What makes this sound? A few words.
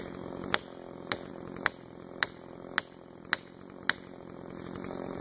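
tree felling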